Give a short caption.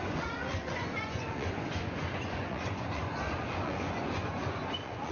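Small amusement-park passenger train rolling past on a wooden trestle close by, its wheels clicking steadily over the rail joints.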